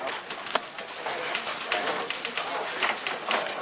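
Indistinct background chatter from several people in an office, with irregular scattered clicks and clatter through it.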